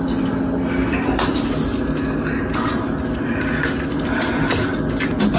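Lemons being squeezed by hand into a pitcher: faint wet squishing with a few light clicks and taps over a low steady room hum.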